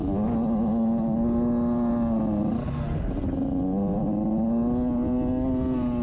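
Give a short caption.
Yamaha YZ85's two-stroke single-cylinder engine being ridden hard, its pitch climbing, holding and falling with the throttle.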